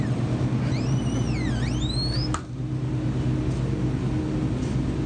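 Steady low mechanical hum of a supermarket's refrigerated display cases. Over the first half, high-pitched squeaks rise and fall in pitch, and they stop abruptly about two and a half seconds in.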